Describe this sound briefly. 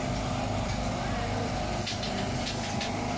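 Steady low engine drone.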